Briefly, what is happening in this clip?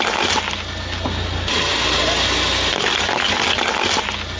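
A car tyre rolling over and crushing objects in a run of short clips that cut from one to the next.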